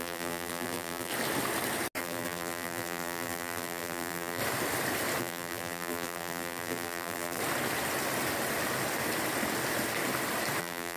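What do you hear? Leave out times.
Heavy rain falling steadily, with water streaming and splashing off a roof edge.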